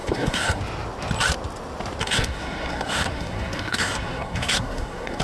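Cordless drill backing Phillips-head screws out of an overhead plastic air-conditioner panel: short bursts, clicks and rattles about once a second, with a sharp knock near the end.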